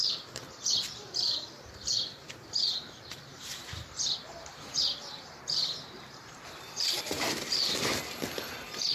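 A small bird chirping over and over, short high chirps about every two-thirds of a second. Near the end there is a louder rustling, scuffing noise lasting about a second and a half.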